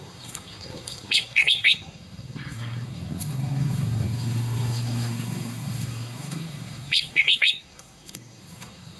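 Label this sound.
bulbul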